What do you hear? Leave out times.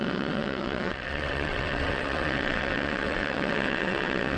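John Deere 2038R compact tractor's three-cylinder diesel engine running steadily while the tractor drives, with a few short clanks from the front loader and grapple.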